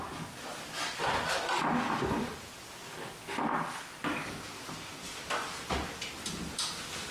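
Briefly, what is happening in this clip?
Irregular wooden knocks and clatters, about seven sharp ones spread unevenly, from a barnwood trim board being handled and set against the wall header.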